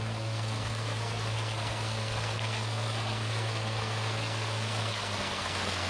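Two-stroke outboard motor running steadily with the boat under way: a constant low hum over the rush and splash of water along the hull.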